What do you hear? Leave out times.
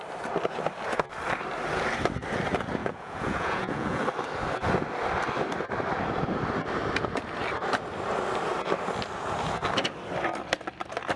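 Skateboard wheels rolling over concrete, with sharp clacks of the board hitting the ground scattered throughout.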